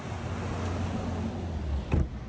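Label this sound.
bus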